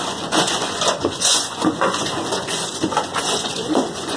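Gift wrapping paper tearing and crinkling in a series of short rips and rustles as it is pulled off a plastic case.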